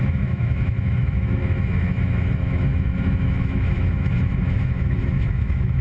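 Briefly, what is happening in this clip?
Outboard jet motor running steadily while the boat is under way.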